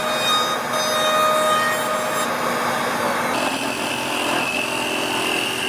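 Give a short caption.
Trim router in a router table running with a steady high whine as a small hardwood piece is fed along a bearing-guided bit.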